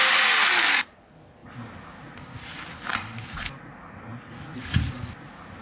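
Electric jigsaw cutting a laminate floor plank. Its motor drops in pitch just before the sound cuts off about a second in. A few light clicks and rubs of boards being handled follow.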